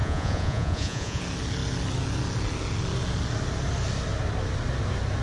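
Off-road vehicle engine running steadily, with a hiss over it that gets louder about half a second in.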